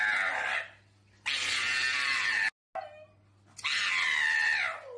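A pug screaming while being held and handled: three long, shrill cries about a second each, each falling in pitch.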